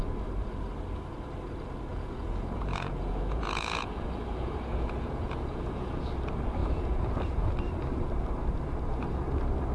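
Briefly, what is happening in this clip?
Low, steady road and engine rumble inside a moving car, picked up by a dashcam.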